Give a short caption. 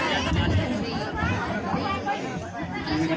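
Many voices chattering over one another.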